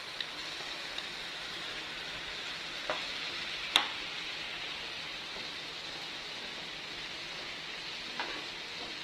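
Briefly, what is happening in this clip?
Onion-tomato masala sizzling steadily in a frying pan as crumbled paneer is tipped in and stirred.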